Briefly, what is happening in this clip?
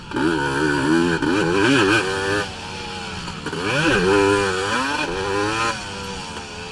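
A 450-class racing ATV engine heard from on board, revving up and dropping back again and again as the quad accelerates, shifts and slows for turns.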